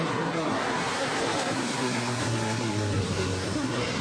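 Several hobby stock race cars' engines running at racing speed on a dirt oval, a loud continuous sound of the pack, with a low engine note growing stronger about one and a half seconds in as cars come by.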